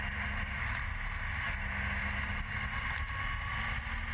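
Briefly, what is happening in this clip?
Triumph Trophy touring motorcycle's engine running at road speed, its note rising and falling slowly as the throttle eases on and off, under steady wind and road noise.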